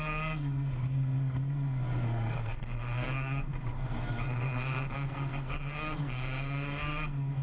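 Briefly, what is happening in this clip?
Onboard sound of a racing kart's two-stroke engine at race pace. Its note climbs on the straights and falls away when the driver lifts for corners.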